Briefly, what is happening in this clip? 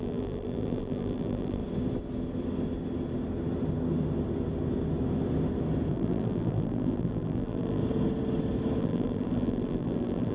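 Car engine and tyre noise heard from inside the cabin while driving, a steady drone whose engine note shifts a little now and then.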